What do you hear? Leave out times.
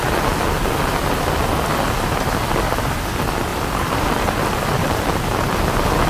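Heavy rain pouring down steadily.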